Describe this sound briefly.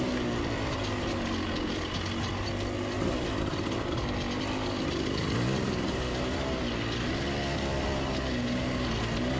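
1995 KTM 300 two-stroke dirt bike engine being ridden hard, its revs rising and falling constantly with the throttle.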